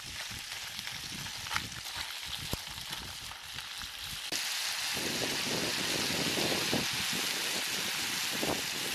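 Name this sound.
frying food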